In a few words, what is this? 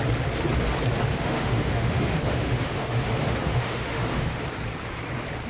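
rushing water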